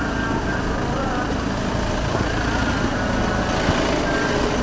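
Steady rumble of road traffic with faint, indistinct voices murmuring over it.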